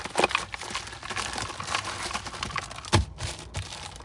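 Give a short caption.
A yellow paper mailer being torn open and its contents, plastic bags of parts, being handled, crinkling and rustling irregularly with small clicks.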